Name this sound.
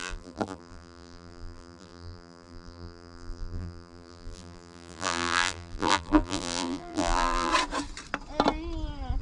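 spoon scraping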